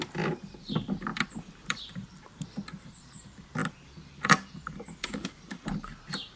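Light, irregular clicks and taps of a scooter brake lever and its metal pivot bolt being handled while the bolt is worked through the lever's hole until it lines up, with a couple of sharper clicks a little past the middle.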